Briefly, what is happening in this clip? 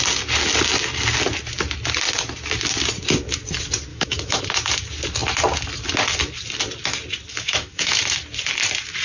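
Red-dyed magnesium carbonate gym chalk blocks being crushed and crumbled: a dense run of crunches and powdery crackles with a few brief pauses.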